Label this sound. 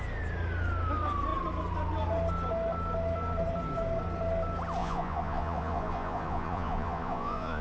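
siren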